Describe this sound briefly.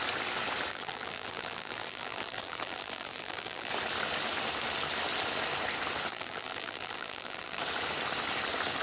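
Chicken curry boiling hard in a nonstick wok: a steady bubbling hiss with a few faint pops. The tough desi chicken is being boiled in added water to soften it over a long cook.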